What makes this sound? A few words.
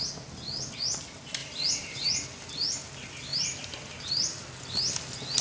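bird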